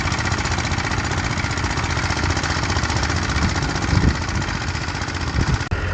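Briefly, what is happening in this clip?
A small crawler bulldozer's diesel engine running steadily.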